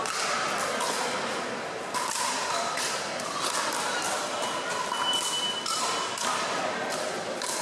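Pickleball paddles striking a hollow plastic ball and the ball bouncing on a gym floor during a rally: repeated sharp pops, with the echo of a large hall.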